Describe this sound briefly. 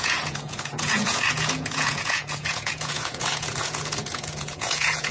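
Plastic Rubik's cubes being twisted quickly by two people: a dense, irregular run of small clicks and clacks as the layers snap round, played back sped up.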